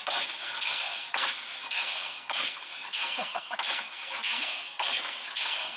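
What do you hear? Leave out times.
Home-made twin-cylinder compressed-air locomotive.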